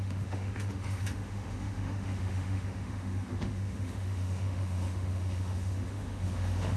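Diesel engine of heavy earthmoving machinery running steadily at one low pitch, with a few light knocks over it.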